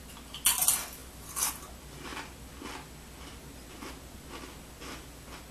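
A person biting into a Doritos tortilla chip: two loud crisp crunches about a half and one and a half seconds in, then quieter chewing crunches about two a second.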